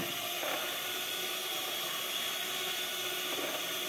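Handheld electric mixer running steadily, its beaters whisking eggs in a glass bowl, with a couple of short knocks in the first second.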